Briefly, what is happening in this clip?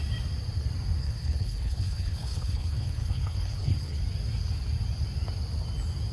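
Outdoor forest ambience: a steady high-pitched insect drone over a low, even rumble, with a few faint scattered clicks.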